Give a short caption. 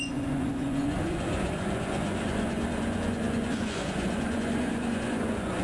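Orion transit bus engine and drivetrain running with a strong steady whine.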